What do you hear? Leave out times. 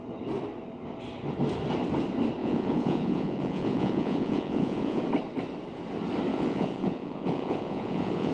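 Seibu 9000 series electric commuter train pulling into the platform.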